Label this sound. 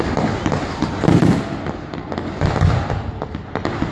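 fireworks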